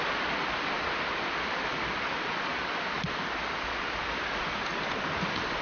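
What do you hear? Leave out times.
Steady hiss of light rain falling.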